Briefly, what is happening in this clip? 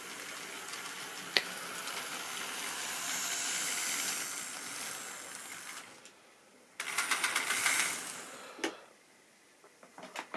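Tri-ang model train running on its track: the small electric motor and metal wheels make a steady whirring run, broken by quieter stretches of separate clicks as the wheels pass rail joints and points. Two long spells of steady running.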